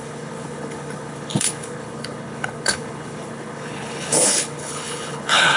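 Two sharp clicks about a second apart over a faint steady hum, then a man breathing out noisily through the nose twice near the end.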